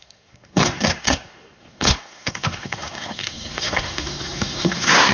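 Pneumatic coil roofing nailer driving nails into asphalt shingles: four sharp clacks in quick succession within the first two seconds, then low handling noise and a brief scuff near the end.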